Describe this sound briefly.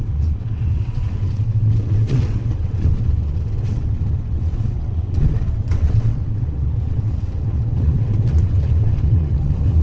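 Double-decker bus engine and drivetrain rumbling, heard from inside the upper deck, slowly getting louder as the bus picks up speed.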